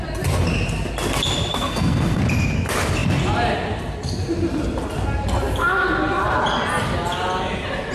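Badminton rackets striking a shuttlecock in a rally, sharp cracks about a second apart in the first half, echoing in a large sports hall.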